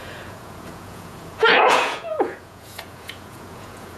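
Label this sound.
sneeze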